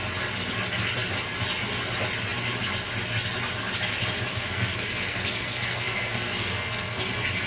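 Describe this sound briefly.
Steady low hum of aquarium equipment under a constant hiss of bubbling, running water.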